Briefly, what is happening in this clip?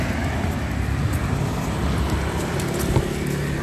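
Road traffic: motor vehicle engines running steadily.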